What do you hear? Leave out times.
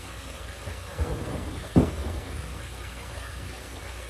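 Steady rushing hiss of water running in a kitchen, with a few knocks.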